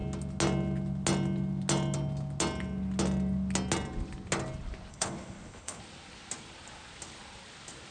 Córdoba Botanic Gardens, greenhouse, rain
Raindrops activating a metal structure in a greenhouse at the botanical garden. Birdsongs in the background.